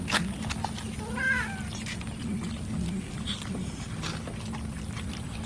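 A cat meows once, briefly, about a second in, over faint scattered clicks from cats eating rice.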